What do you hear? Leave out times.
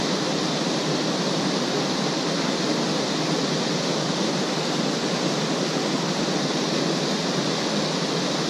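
Small waterfall spilling from a culvert outlet into a pool: a steady, even rush of falling water.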